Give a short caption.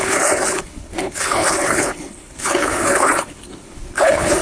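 Milk squirting from a cow's teat by hand into milk in a cut-down plastic bottle.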